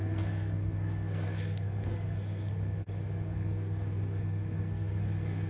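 Steady low hum inside an ÖBB Nightjet couchette coach, its onboard ventilation and electrical equipment running, with a faint steady high tone over it.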